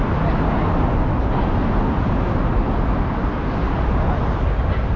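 Steady city background noise dominated by a low traffic rumble, with no single event standing out.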